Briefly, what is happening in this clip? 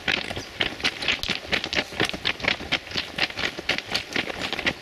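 Footsteps crunching on the loose gravel ballast of a railway track at a brisk, steady pace, a quick even run of sharp stony crunches.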